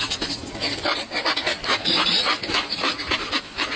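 Close-miked chewing of enoki mushrooms in chili sauce: a quick run of short, wet crunching sounds, several a second, growing stronger about a second in.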